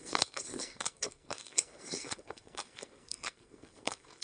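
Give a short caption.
Close-up chewing of crunchy papaya salad.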